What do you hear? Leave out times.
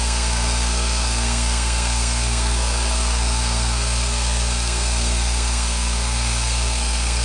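Milling machine spindle running with an end mill cutting an oval slot into a metal plate, a steady machine whine.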